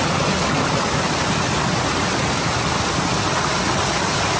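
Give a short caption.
Waterfall pouring and splashing onto a person standing beneath it, right at the phone's microphone: a loud, steady rush of falling water.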